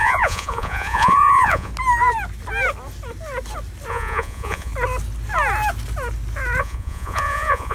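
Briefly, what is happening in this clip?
Newborn German Shepherd puppies, only hours old, crying and whimpering in many short, squeaky, wavering calls.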